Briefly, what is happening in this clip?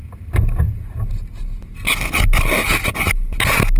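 Hands knocking and rubbing on a GoPro camera housing mounted on a Jeep's door.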